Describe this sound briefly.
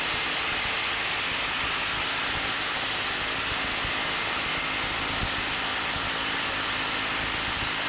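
Ryobi 18V cordless impact driver hammering continuously as it drives a long lag screw through an impact-rated socket into wet log wood, working hard under heavy load.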